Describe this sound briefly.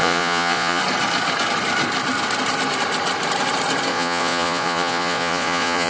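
Suzuki DT15 two-stroke outboard motor running steadily with its leg in a test barrel of water.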